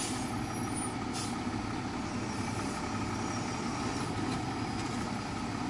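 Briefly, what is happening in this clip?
Automated side-loader garbage truck pulling up with its diesel engine running and getting louder, air brakes hissing several times as it stops.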